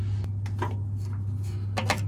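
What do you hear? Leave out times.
Scattered light clicks and scrapes of a screwdriver working a rubber hose off the speedometer bullet fitting on a TH350 transmission, over a steady low hum.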